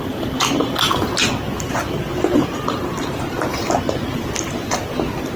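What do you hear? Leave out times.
Close-miked eating: noodles chewed and slurped, with many small wet clicks from the mouth.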